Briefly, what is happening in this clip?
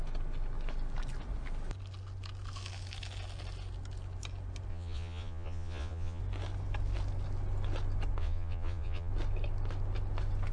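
Close-up crunching bites and chewing of a crispy, sugar-coated Korean cheese dog (fried battered mozzarella on a stick), with many sharp crackles, over a low steady hum.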